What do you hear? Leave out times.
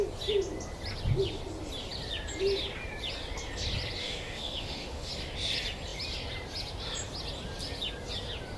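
Garden songbirds chirping and singing in a dense chorus of short, high calls.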